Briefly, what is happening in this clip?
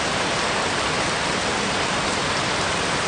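Steady rain, an even patter that does not change.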